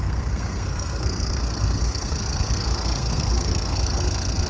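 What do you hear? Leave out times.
Road vehicles' diesel engines idling steadily with a low rumble while the barriers are down.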